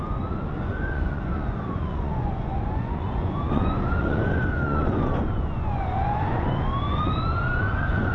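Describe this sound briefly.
Emergency vehicle siren wailing.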